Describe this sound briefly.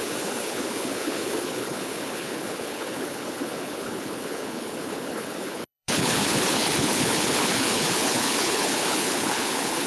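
Steady rushing hiss of a forest fire burning.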